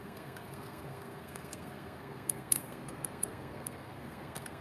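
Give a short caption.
Small metallic clicks as the steel tips of a caseback wrench are set against a stainless steel watch caseback.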